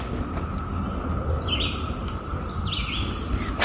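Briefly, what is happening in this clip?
Steady, ringing hum of a periodical cicada chorus, like a siren far off.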